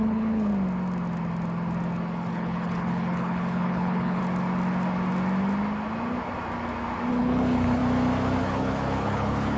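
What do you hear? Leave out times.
Audi B7 S4's 4.2-litre V8 through a Milltek exhaust with resonator, heard at the back of the car, pulling through the gears at low revs.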